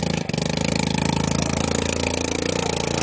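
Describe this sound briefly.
Honda C90's small single-cylinder four-stroke engine labouring up a steep rocky climb, growing louder as it approaches, its note wavering as the throttle works.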